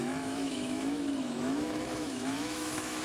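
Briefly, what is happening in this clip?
Modified mini class pulling tractor's engine running at full throttle while dragging the weight sled, its note wavering up and down in pitch.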